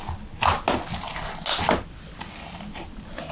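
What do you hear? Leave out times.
Pink clear slime packed with bingsu beads being squeezed and kneaded by hand in a plastic tub.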